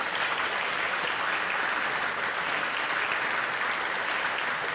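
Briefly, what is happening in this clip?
Audience applauding.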